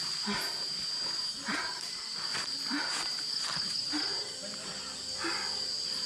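Steady high-pitched chirring of night insects, with irregular rustling footsteps through grass and undergrowth.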